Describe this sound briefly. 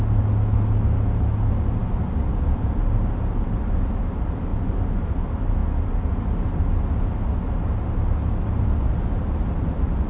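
Steady low rumble of tyre and wind noise inside the cab of a 2020 GMC Sierra 1500 AT4 pickup cruising at highway speed.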